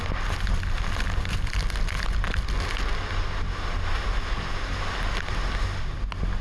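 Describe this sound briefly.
Typhoon-force wind blowing hard and buffeting the microphone in a steady heavy rumble, with rain and storm-surge floodwater.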